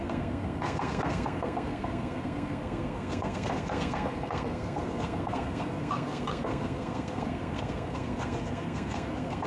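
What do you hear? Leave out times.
Tissue rubbing and scrubbing over the solder side of a printed circuit board.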